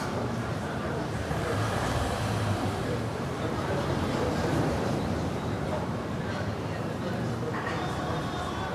Spain, Cadaqués, Passeig - Passeig
This recording is some acoustic hybrid of a kind i like very much. On the left: the lively background noise of a restaurant. On the right: much less obstrusive sounds of a movie on TV from a flat. In front: arising from time to time, the backwash of waves on the beach, the deep presence of nature.